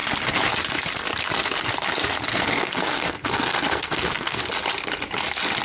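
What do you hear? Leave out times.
Metallised anti-static bag crinkling and crackling as hands pull it open to get the hard drive out.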